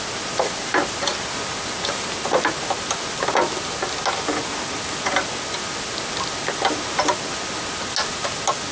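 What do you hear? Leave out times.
Small clicks and taps at irregular intervals from parts, tools and a circuit board being handled on a soldering bench.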